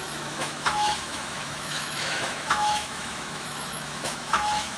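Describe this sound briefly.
Automatic wire mesh panel machine running.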